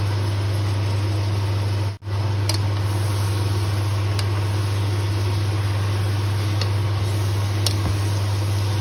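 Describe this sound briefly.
A steady low hum with an even hiss over it, as pork belly and onions fry in a pot, and a few faint clicks of a wooden spatula against the pan.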